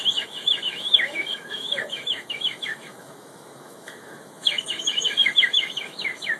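Pet budgerigar chattering: rapid high chirps and warbling notes in two bouts of about three seconds each, with a pause of a second and a half between them.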